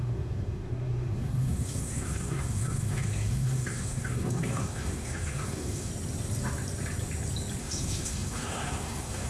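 Water running from a brass cross-handle basin tap into a ceramic sink, starting about a second in and staying steady. Near the end come a few sharp splashes as water is scooped up onto a face.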